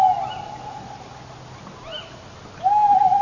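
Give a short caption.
An owl hooting.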